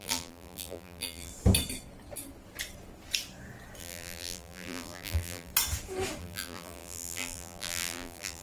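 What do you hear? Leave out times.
Metal fork and spoon clinking and scraping against ceramic plates, with chewing in between the clinks.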